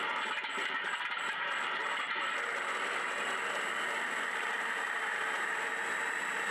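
ShockWave sound module playing the SFX7 B-25 set's simulated radial-engine startup and idle through 4-inch Visaton speakers in the model's nacelles. The sound is uneven for the first two and a half seconds, then settles into a steady idle with a thin steady high whine above it.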